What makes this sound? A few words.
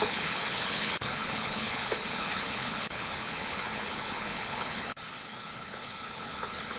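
frying oil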